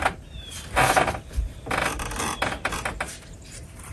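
Hand work on a car engine: four or so short bursts of rustling and clicking as tools and parts are handled.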